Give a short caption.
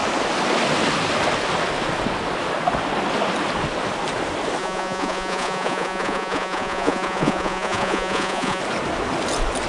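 Whitewater rapids rushing and churning around an open canoe, with wind buffeting the microphone.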